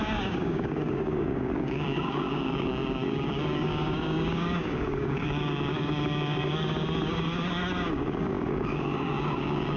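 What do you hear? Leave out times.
Racing go-kart engine at full throttle under race conditions.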